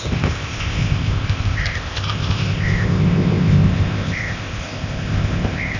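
A motor vehicle engine running nearby, a steady low rumble, with four short, faint high chirps over it.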